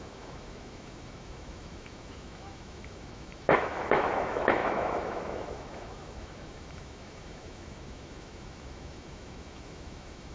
Army Training - Distant Gunfire
Field recording of distant army training gunfire with echo.
Recorded at Hyby Fælled, Fredericia, Denmark - part nature reserve, part army training ground.